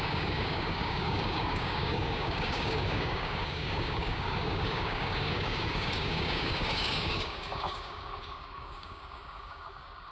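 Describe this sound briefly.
Passenger train coaches rolling past at speed, a loud steady rush of wheels on rail.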